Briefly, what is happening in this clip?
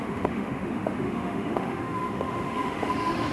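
Electric multiple-unit commuter train pulling out and running away along the platform.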